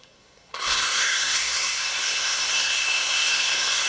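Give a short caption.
Electric drill reaming out the primer pocket of a .223 brass case.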